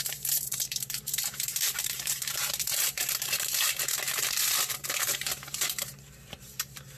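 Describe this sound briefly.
Plastic wrapper of a baseball card pack being torn open and crinkled by hand.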